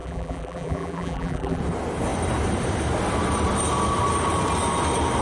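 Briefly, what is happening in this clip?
NS Sprinter Lighttrain (SLT) electric train pulling into the platform.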